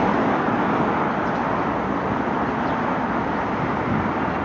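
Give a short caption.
Steady road traffic noise: the continuous rush of cars driving along a city street, with no single event standing out.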